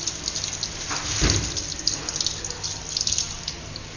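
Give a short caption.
Tap water running onto hands and splashing into a ceramic washbasin, a steady hiss throughout.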